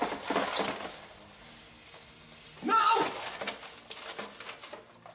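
Liquid nitrogen boiling around an aluminium soda can submerged in a plastic tub, a steady seething with many small crackles. A short voice sound comes about three seconds in.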